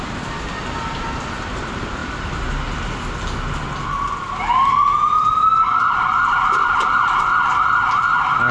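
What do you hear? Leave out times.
Emergency-vehicle siren.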